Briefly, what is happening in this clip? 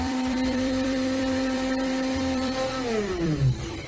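Homemade mixer grinder's electric motor running at a steady whine while grinding inside the covered aluminium pot.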